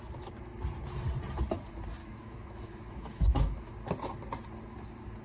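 A cardboard box being handled close to the microphone: knocks, scrapes and rustling of cardboard, with a sharp knock at the start and a heavy thump about three and a half seconds in.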